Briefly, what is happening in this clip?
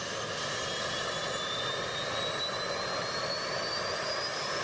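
BD-5J Microjet's small Microturbo TRS-18 turbojet starting up. A few rapid clicks open it.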